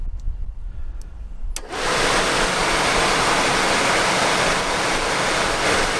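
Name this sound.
furnace blower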